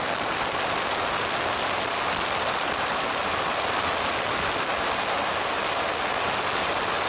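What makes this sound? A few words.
car driving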